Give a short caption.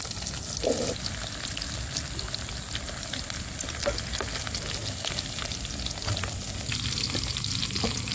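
Grasshoppers frying in a wok over a wood fire, sizzling steadily, while a wooden spatula stirs and scrapes them.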